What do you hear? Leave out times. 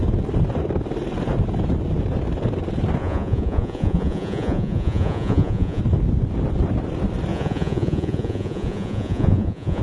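Boeing AH-64E Apache attack helicopter's twin GE T700 turboshaft engines and four-blade main rotor running as it lifts off and hovers low.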